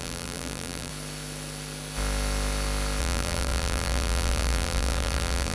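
Steady electrical mains hum and hiss from the hall's sound system, which steps up louder about one and a half seconds in and then holds.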